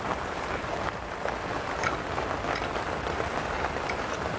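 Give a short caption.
Steady rain-like hiss, with a few light clicks of a fork on a plate.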